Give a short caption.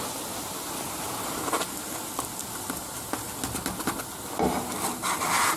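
Plastic spatula and fingers handling a ham-and-cheese crepe as it is folded over in a non-stick frying pan.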